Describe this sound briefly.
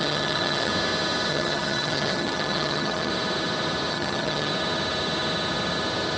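Universal testing machine running with a steady hum made of many tones, as it loads a steel rebar in a tensile test.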